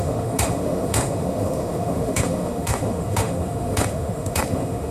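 Light taps of a wide, flat hammer on a hot Damascus billet of bandsaw-blade and pallet-strap layers on a steel anvil, setting the forge weld. There are eight sharp strikes: three about half a second apart, a pause of about a second, then five more at the same pace.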